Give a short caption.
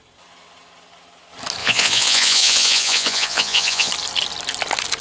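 A car tyre crushing plastic objects, each a run of dense crackling and snapping.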